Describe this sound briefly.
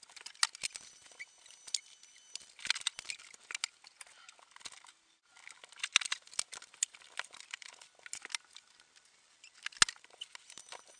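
Rapid, irregular clatter and rustling of small objects being picked up and put away in sped-up tidying, so the handling noises come out as quick high clicks and patter.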